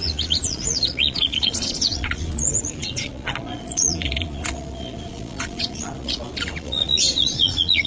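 Mugimaki flycatcher singing: rapid runs of high, quick chirps and trilled notes that rise and fall in pitch, with a lull in the middle and a louder run near the end.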